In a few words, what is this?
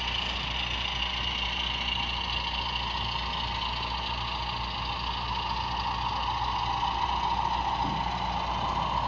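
model train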